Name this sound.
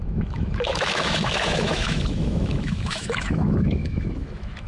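fish splash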